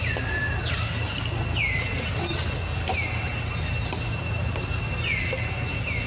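Outdoor insect drone, steady and high, with repeated high calls that fall sharply in pitch and level off, one or two a second, and a few faint ticks.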